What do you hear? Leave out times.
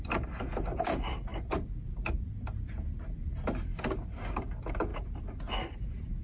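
Scattered plastic clicks and taps as an HP 63 tri-color ink cartridge is handled and pressed into the carriage of an HP OfficeJet 5255 printer.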